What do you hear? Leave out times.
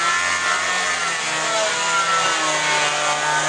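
Power saw running and ripping lengthwise through a large wooden slab.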